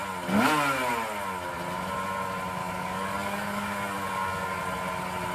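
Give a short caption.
Suzuki RGV Gamma 500 Grand Prix racer's V4 two-stroke engine idling on its stand, its revs wavering slowly.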